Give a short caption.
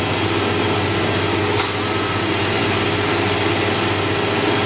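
Diesel engine of a Liebherr LB 36 pile drilling rig running steadily under load.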